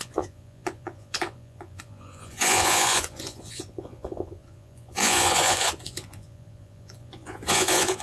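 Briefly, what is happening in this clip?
Very small hand saw cutting through a fishing rod section.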